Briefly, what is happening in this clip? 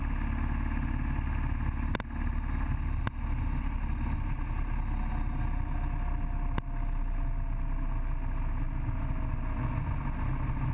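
Cruiser motorcycle engine running steadily at road speed under heavy wind noise over a bike-mounted camera's microphone, with a few brief knocks.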